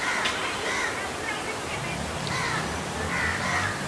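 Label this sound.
bird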